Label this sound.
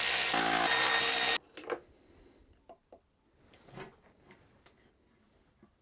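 power drill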